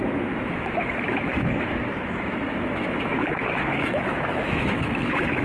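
Kayak paddling on calm river water: splashes and drips as the paddle blades dip in and lift out, about every two seconds, over a steady wash of water.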